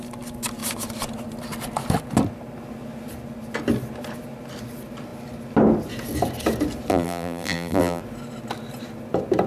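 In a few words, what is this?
trailer plug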